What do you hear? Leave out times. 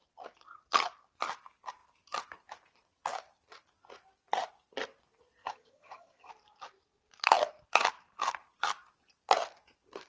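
A person biting and chewing raw jengkol (dogfruit) beans.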